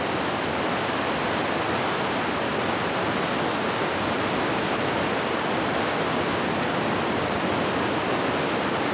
Soundscapes > Nature
garden strong wind ile callot
generlae ambiance of wnd in vegetation, big trees and shrubs.
field-recording, garden, gusts, nature, outside, trees, wind